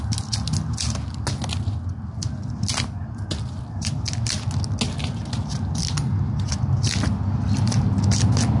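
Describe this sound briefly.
A knife blade cutting and prying into pine bark, making an irregular run of sharp cracks, crunches and scrapes as pieces of bark break away. A low steady rumble sits underneath.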